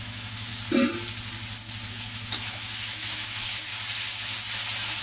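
Cubes of sweet pumpkin sizzling as they fry in oil in a steel kadai, with a metal spatula stirring and scraping through them; a single knock about a second in. The pumpkin has fried through and is ready for water to be added.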